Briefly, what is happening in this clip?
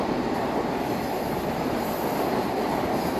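Moscow Metro trains running on open-air track, a steady rumble with wheel clatter that builds as a train draws near and passes.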